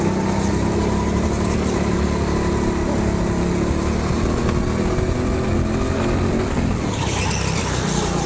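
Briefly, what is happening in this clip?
Go-kart engine heard from onboard at racing speed, its pitch rising and falling as the throttle opens and closes through the corners.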